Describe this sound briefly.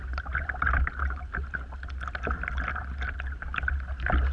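Water splashing and slapping against the hull of a sit-on-top kayak as it is paddled with a double-bladed paddle. Short, irregular splashes sit over a steady low rumble.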